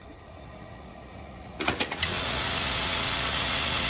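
JUKI LBH-783 industrial buttonhole sewing machine. It hums faintly at first, gives a few clicks about two seconds in, then sews a buttonhole at high speed with a steady, even machine hum.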